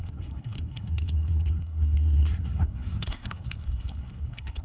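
Light scattered clicks and ticks of a Phillips screwdriver and small screws working against a plastic oil separator can and its mounting bracket, over a low rumble that swells briefly about two seconds in.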